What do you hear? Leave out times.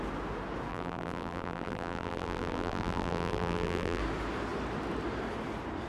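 Road traffic on a town street: cars driving past close by, a steady noise of tyres and engines.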